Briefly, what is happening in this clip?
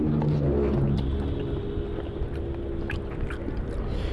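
Close-up chewing and eating of curry with rice: wet mouth clicks and smacks all the way through.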